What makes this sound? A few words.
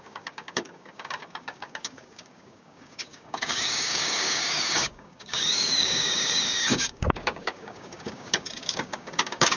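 drill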